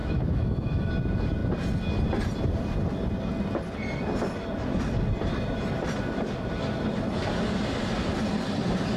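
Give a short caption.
Narrow-gauge passenger coaches rolling slowly, their wheels clicking over rail joints and switches.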